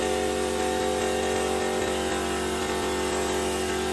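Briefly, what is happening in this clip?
Air compressor running steadily, feeding a spray gun that sprays finish onto wooden woodwork, with a constant hum and hiss.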